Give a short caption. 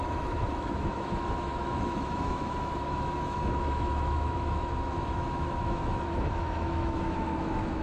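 Sur Ron Light Bee X electric dirt bike riding along, its electric motor and drive giving a steady high whine that drifts slightly in pitch with speed, over a constant rumble of wind and tyres.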